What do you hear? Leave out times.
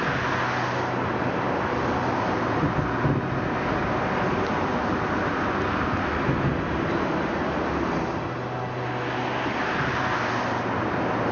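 Road traffic on a busy multi-lane road: a steady rush of tyre and engine noise, swelling several times as cars pass close by.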